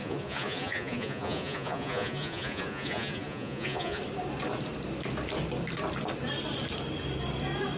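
Hands squishing and turning raw chicken pieces in a wet masala-and-oil marinade in a steel bowl: faint, uneven wet sounds with scattered light clicks.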